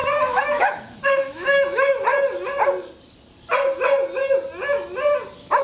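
Dog howling in long, wavering phrases, with a short break about three seconds in.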